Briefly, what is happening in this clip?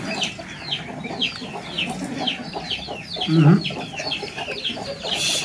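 Birds chirping steadily in the background.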